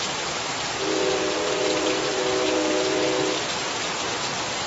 E Coll St, New Braunfels, TX, Verenigde Staten - thunder and trains in New Braunfels, Texas
thunder and trains in New Braunfels, Texas